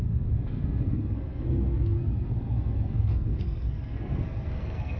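Street traffic: a motorcycle tricycle's small engine running close by, over a steady low rumble.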